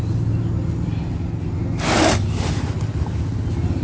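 Hands stirring a loose potting mix of chopped coconut husk and soil in a plastic tub, with one louder rustling scrape about two seconds in. A steady low hum runs underneath.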